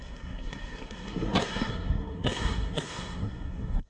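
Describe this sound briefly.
Shotguns firing.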